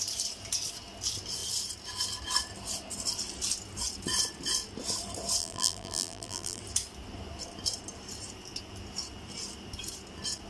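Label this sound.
stirring pot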